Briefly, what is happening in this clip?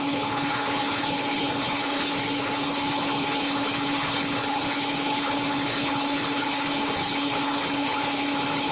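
TIG welding arc on a carbon steel pipe root pass, fed by laying the filler wire in the joint while the pipe turns in a rotator: a steady hiss with a constant hum.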